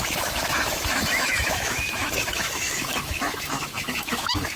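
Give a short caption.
Black swans, Eurasian coots and Pacific black ducks jostling for food in the water: scattered short calls over splashing and dabbling.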